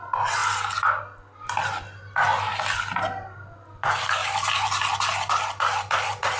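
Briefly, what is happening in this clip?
Steel spoon stirring thick, gritty dal-and-curd batter in a stainless steel bowl, scraping the sides in quick repeated strokes.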